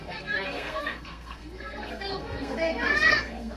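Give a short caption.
Several adults and small children talking at once in a crowded room.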